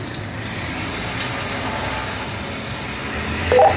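Steady background hiss with a low hum between transmissions on a Motorola XPR 4550 DMR mobile radio. Just before the end, a short, loud pitched burst from the radio's speaker marks the start of the next incoming transmission.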